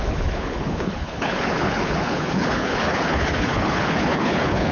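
Rough sea rushing and breaking, with strong wind gusting across the microphone in a low rumble. A little over a second in, the sound turns brighter, into a steady hiss of rushing white water.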